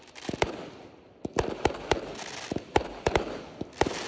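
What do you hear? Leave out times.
Aerial fireworks display: a continuous, rapid barrage of shell bursts, bangs and crackling.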